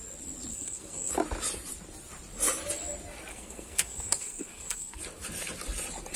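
A person eating noodles: chewing and mouth noises, with a few sharp clicks of a fork against the bowl.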